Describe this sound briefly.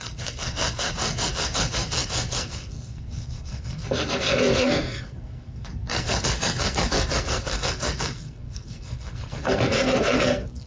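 Serrated bread knife sawing back and forth through a loaf of banana bread, quick even strokes rasping through the crust, in two spells.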